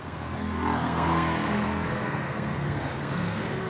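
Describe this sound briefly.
Road traffic: motor vehicles passing, the engine noise swelling and fading several times.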